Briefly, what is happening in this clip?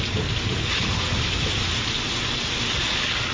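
Garden hose spray nozzle hissing as water rinses fish on a fillet table, the spray pattering on the fish and the table top.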